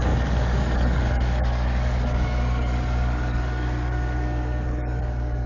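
John Deere F1145 front mower's diesel engine running loud and steady.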